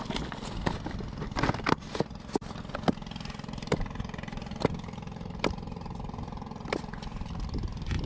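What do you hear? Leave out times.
An engine runs steadily.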